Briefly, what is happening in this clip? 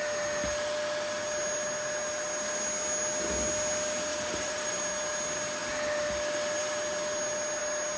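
Dyson DC08 cylinder vacuum cleaner running steadily with a constant whine, its turbine floor head, which has stopped working, being pushed over carpet. A few brief crackles now and then.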